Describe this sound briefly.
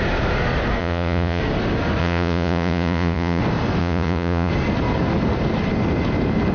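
Can-Am Maverick X3 side-by-side's turbocharged three-cylinder engine running under load, revs rising and falling again and again, with wind buffeting the microphone.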